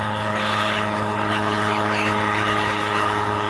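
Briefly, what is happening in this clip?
Gyrocopter's engine and propeller droning steadily in flight, the sound swelling and easing slightly.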